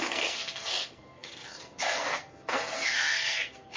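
Rubbing and scraping of a tape measure and a hand against the bark of a yellow apricot (mai vàng) tree trunk during measuring, in three short spells.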